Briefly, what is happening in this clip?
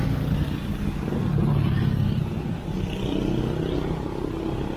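Motor-vehicle traffic passing on the road.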